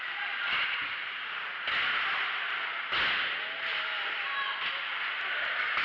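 Live ice hockey play: skates scraping on the ice under a steady hiss, with a few sharp knocks of sticks and puck and brief shouts from players.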